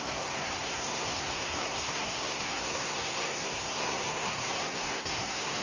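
A long string of firecrackers going off, a loud, dense and unbroken rattle of rapid bangs.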